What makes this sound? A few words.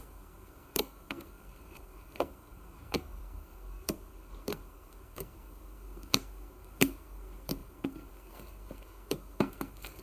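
slime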